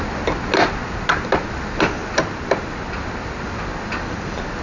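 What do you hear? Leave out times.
Irregular sharp metallic clicks and clinks of a 22 mm spanner working on the back nut of a handlebar-mounted push-button switch as the nut is tightened.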